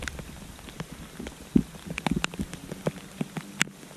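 Rain falling on creek water: a steady hiss with many irregular, sharp raindrop taps close by, a few louder than the rest.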